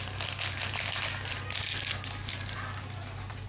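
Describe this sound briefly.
Thin plastic packaging crinkling and rustling, with scattered small crackles, while pickled chilies are emptied from it into a bowl of noodles. A steady low hum runs underneath.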